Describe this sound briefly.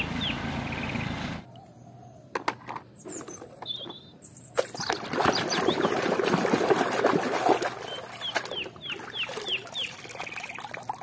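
Hands sloshing and scrubbing a plastic toy truck in a tub of muddy water: irregular splashes and drips.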